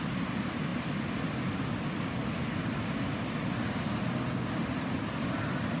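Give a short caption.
Steady low rush of sea surf and wind on the shore.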